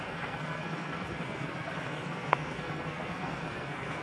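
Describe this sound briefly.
A small shallow creek flowing steadily.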